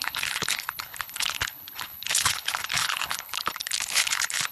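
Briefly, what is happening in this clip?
Small plastic blind-bag sachet of a Holocoons collectible crinkling and crackling as it is handled and torn open, with louder crackles now and then.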